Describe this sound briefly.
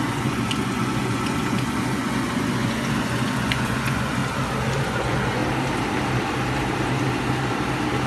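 Battered shrimp sizzling in hot oil in a frying pan, with scattered small pops of the oil over a steady low hum.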